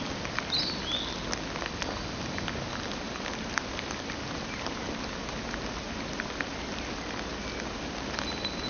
We are here in a kind of special place, as this is an abandoned monks cemetery. On the satelitte view, you can't distinguish it because of the abondant trees. Monks were all working in the school just near (south-west). It was a long time ago. Long... Not so far as numerous people knew them. Today, there's no more anybody to maintain this place. That's sad because there are very-very-very few people knowing this is existing ; simply no more than this, in fact it's sad to say it's an oblivion. Surprisingly, it's also a motivating place as nature is completely free to grow and yell. I was wishing to speak, somewere, about this forgotten monks, without judging their life and their teaching, just because solely everybody merit memory. This place is recorded below a constant quiet rain, mingled with the unceasing trains and frightful planes. A very-very small piece of peace in the midst of life.